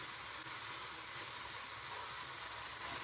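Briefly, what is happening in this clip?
Paneer and cabbage momo filling sizzling in a nonstick pan while a wooden spatula stirs it, with a few scrapes and taps of the spatula against the pan.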